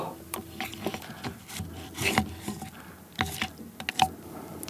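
Metal tongs and wooden chopsticks clicking and scraping against king crab leg shells in a ceramic bowl of ramen broth, a scatter of short clicks with light wet scraping.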